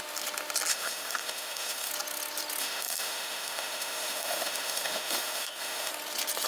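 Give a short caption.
Leather seat covers being handled and marked on a cutting mat: rustling, rubbing and scratching, with a few sharp clicks. The ticks and scrapes break off and change at several points.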